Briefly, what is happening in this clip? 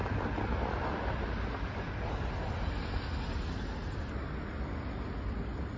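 City street traffic noise, steady and even, cutting in abruptly a moment in after a brief quieter hum inside a tram or train carriage.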